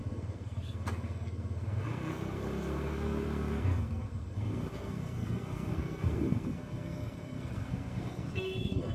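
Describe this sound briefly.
Motor scooter engine running as the scooter pulls away and rides off down the street. A few sharp clicks come through.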